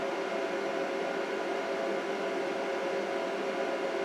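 Steady whirring hum of an Anycubic Photon resin 3D printer's cooling fan, running as the printer boots up.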